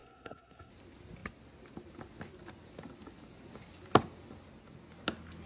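Metal tweezers clicking and tapping against the internal parts of an opened iPhone: a string of faint irregular ticks, with one sharp click about four seconds in and a smaller one a second later.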